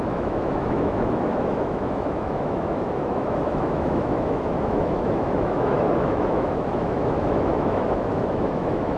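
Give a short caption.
Steady rushing white noise with slow, gentle swells in level.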